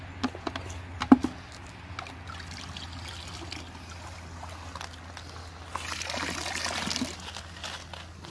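Water trickling and splashing as gravel is tipped from a bucket into a gold pan in shallow river water, with a sharp knock about a second in. A louder splash of water comes a little after the middle.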